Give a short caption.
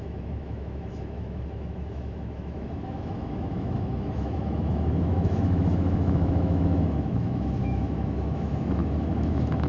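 Caterpillar C9 ACERT diesel engine of a 2003 Neoplan AN459 articulated bus, heard from on board as a steady engine hum.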